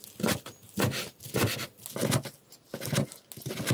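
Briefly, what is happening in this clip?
A kitchen knife chopping soaked wakame seaweed on an end-grain wooden cutting board.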